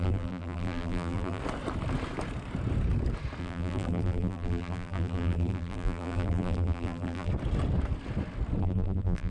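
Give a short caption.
Wind buffeting the microphone of a camera on a moving bicycle: a loud, uneven rumbling noise that keeps swelling and dipping.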